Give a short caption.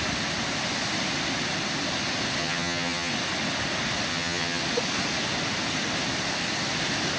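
Water pouring over a small river weir: a steady, even rush.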